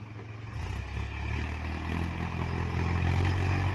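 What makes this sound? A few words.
tractor engine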